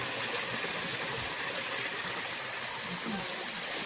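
Waterfall and stream water rushing steadily over rocks.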